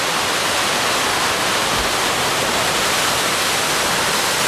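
Ocean surf breaking on rocks: a steady, unbroken rushing noise.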